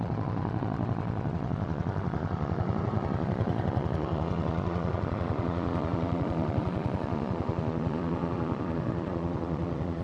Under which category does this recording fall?
Sound effects > Vehicles